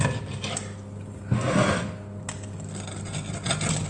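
Pizza wheel cutter rolling through a crisp, crunchy pizza crust and scraping on the plate beneath, with a longer crunching stroke about one and a half seconds in.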